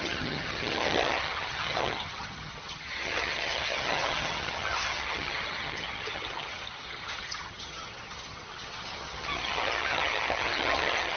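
Small waves washing in, the rush swelling and fading every few seconds, with a few faint bird calls.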